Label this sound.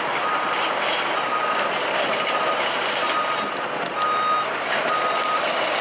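excavator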